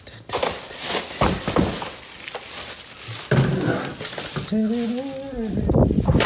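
Handling noise as things in a cluttered room are moved and picked up: irregular knocks, thumps and rustling, loudest in a sharp knock near the end. A short pitched call, rising then falling, sounds about four and a half seconds in.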